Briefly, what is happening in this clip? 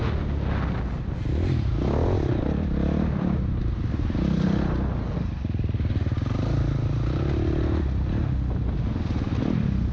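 Off-road motorcycle engine running hard, its pitch rising and falling as the rider accelerates, eases off and shifts along a dirt trail, heard from a helmet camera.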